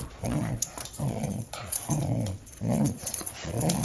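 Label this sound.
dog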